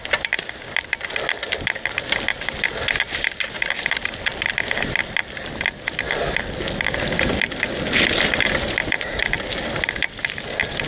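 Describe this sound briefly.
Mountain bike being ridden fast over a rough, muddy trail: continuous irregular rattling and clatter from the bike as it hits bumps, over the rumble of the tyres on dirt.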